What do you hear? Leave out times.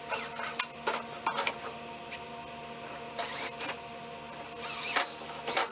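Scattered metal clicks and clinks as the chrome wire grille and other parts of a steel floor fan are handled and fastened, over a faint steady hum.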